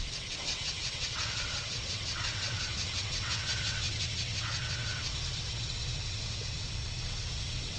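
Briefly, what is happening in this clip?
Outdoor waterside ambience with a steady low rumble and a constant faint high whine, broken by an unseen animal calling in two evenly spaced series.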